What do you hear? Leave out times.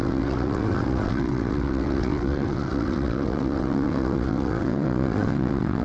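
Enduro dirt bike engine running hard, its revs rising and falling continually as the throttle is worked.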